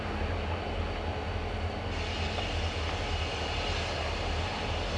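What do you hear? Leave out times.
BNSF diesel locomotives approaching on the track, their engines running with a steady low rumble.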